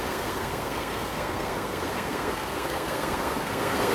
外木山濱海風景區, Keelung City - Rocky and the waves
sound of the waves, Rocky
Zoom H2n MS+XY +Sptial Audio